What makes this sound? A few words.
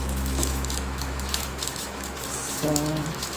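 room hum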